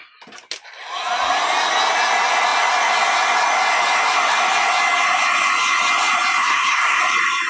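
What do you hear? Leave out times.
Craft heat gun drying wet paint on fabric.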